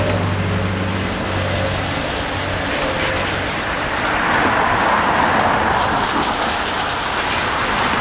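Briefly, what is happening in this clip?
Road traffic: motor-vehicle engines and tyres on the street.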